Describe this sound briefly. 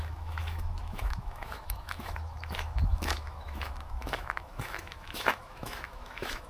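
Footsteps of a person walking over gravelly, broken tarmac and into grass and dry undergrowth: irregular crunching steps.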